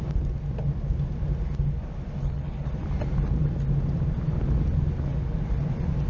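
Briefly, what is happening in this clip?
Wind buffeting the microphone of a camera carried on a racing bicycle at speed in a pack, a loud, steady low rumble with no distinct events.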